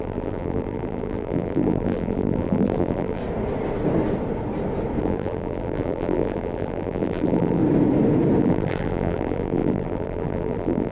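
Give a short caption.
JR Hokkaido 733 series electric train running between stations, heard from inside the motor car: a steady rumble of wheels on rail with scattered clacks over rail joints.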